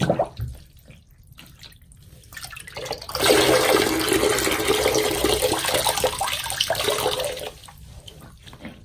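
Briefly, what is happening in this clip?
A soaked sponge squeezed and wrung by hand in a sink of soapy water, water squishing and gushing out of it in about five bursts.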